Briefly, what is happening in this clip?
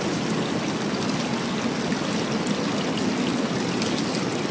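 Water from a spring running down a small rocky rivulet in a steady trickle.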